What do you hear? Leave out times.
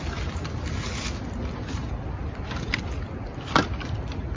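Split firewood being stacked by hand onto a woodpile.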